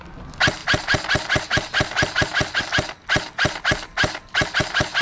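M4-style airsoft rifle firing a rapid string of shots, about five a second, each a sharp mechanical crack; the firing starts under half a second in and breaks off briefly about two and a half seconds in before going on.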